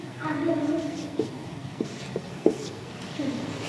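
Marker pen writing on a whiteboard, with several sharp taps as digits and a line are drawn.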